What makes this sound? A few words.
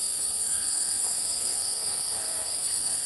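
insects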